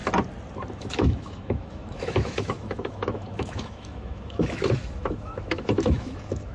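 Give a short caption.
Wooden rowing boat being rowed: irregular sharp knocks and clunks of the wooden oars working in their metal rowlocks as they are pulled through the water.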